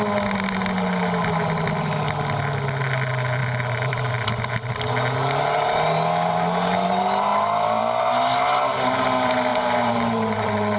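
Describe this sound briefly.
Honda CBR929RR's 929 cc inline-four engine running at speed.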